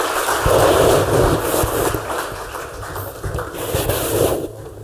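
Audience applauding, with dense overlapping claps that die away sharply near the end.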